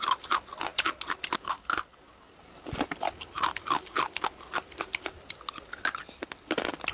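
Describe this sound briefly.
Close-miked, crisp snapping bites and crunching as hard pinkish-red bars are bitten and chewed, many sharp cracks in quick runs with brief pauses between bites.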